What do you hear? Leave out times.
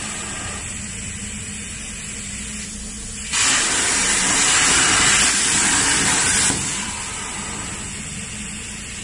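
CNC air-plasma cutting torch cutting steel plate.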